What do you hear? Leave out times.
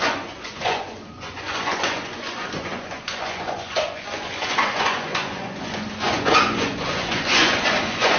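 Long latex 260 modelling balloons squeaking and rubbing against one another as they are twisted into bubbles and woven into a balloon basket, in irregular short squeaks and rubs.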